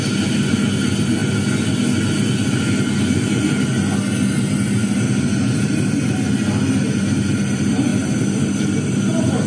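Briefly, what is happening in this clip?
A loud, steady hum and rushing noise with a constant low drone that runs unchanged, with no clear speech over it.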